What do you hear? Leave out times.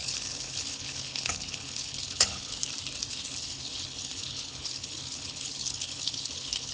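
Butter melting and sizzling in a hot nonstick pan: a steady, fine crackle of foaming fat.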